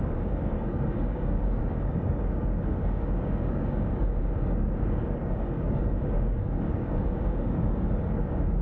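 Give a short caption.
Steady road and engine noise of a car driving at an even speed, a constant low rumble with no change in pace.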